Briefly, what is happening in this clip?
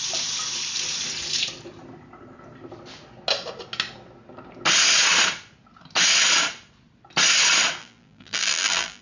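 Hamilton Beach electric food chopper pulsed in short runs, its motor and blade whirring as it chops sweet peppers.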